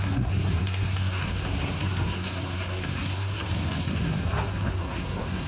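Pickup truck engine running steadily at low speed, with a continuous hiss of liquid fertilizer streaming from the trailer tank's outlet and splashing onto the ground.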